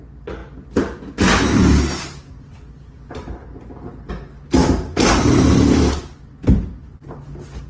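A power tool, run in two bursts of about a second each, undoing a car seat's mounting bolts, with scattered knocks and clunks from handling the seat.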